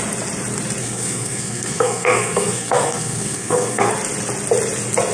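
Sliced onion, garlic and ginger sizzling in oil in a frying pan, with a wooden spatula stirring and scraping against the pan in about six short strokes from about one and a half seconds in.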